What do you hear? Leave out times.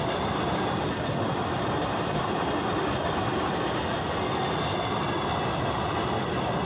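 Long freight train of open wagons rolling past at close range: a loud, steady rumble and clatter of wheels on rail.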